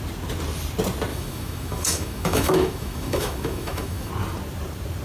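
A cardboard box being handled: a few brief rustles and taps, the sharpest about one and a half seconds in and another just after, over a quiet room.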